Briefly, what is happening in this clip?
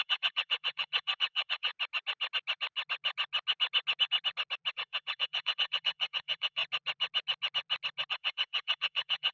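Kingfisher nestlings in an earthen burrow nest giving a continuous begging churr.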